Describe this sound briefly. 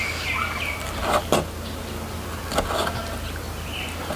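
A cleaver chopping cooked pig's-head meat on a wooden cutting board: about ten sharp knocks at an uneven pace, sometimes two in quick succession.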